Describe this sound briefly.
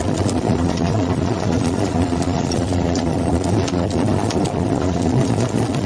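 A machine running steadily: a constant low hum under an even rushing noise, with no change in pitch or speed.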